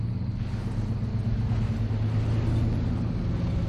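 Truck engine running with a steady low rumble, growing louder toward the middle as the truck drives off, with a hiss of road noise over it.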